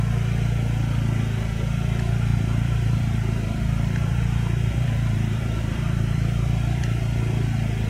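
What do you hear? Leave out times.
A steady low mechanical drone, like an engine running at a constant speed, unchanging in pitch and level.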